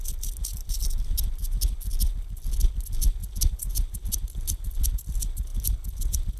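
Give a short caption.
Sandpaper rubbed by hand over a wooden screwdriver handle of apple wood: rapid, scratchy back-and-forth strokes, over a low rumble.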